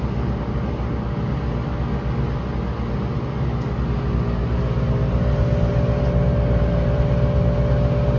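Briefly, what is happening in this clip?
GE PTAC packaged terminal air conditioner running after startup, its fan blowing steadily.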